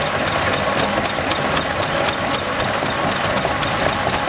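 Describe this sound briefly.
Lister stationary engine running steadily, belt-driving a small Lee, Howl & Co. bucket-type pump, with a continuous even mechanical clatter.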